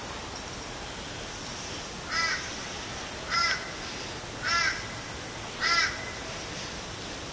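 A bird calling four times, short harsh calls about a second apart.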